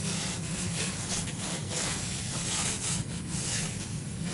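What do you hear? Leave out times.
Rustling and rubbing of clothing and tent fabric as someone shifts about and handles gear, over a steady low hum.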